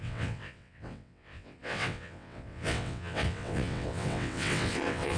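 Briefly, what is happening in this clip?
Carolina Dog sniffing and nosing among stored bags and bins while hunting for rats.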